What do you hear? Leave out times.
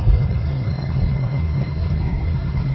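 Cessna 182 Skylane's piston engine and propeller running steadily, heard inside the cockpit, with a thin steady high-pitched whine over the drone.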